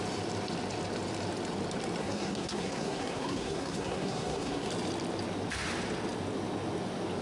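Gas stove burner hissing steadily under a saucepan of water, with one sharp knock about five and a half seconds in.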